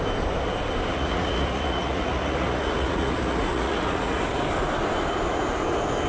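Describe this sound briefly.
Airbus A350-900 jet engines (Rolls-Royce Trent XWB turbofans) spooling up for takeoff.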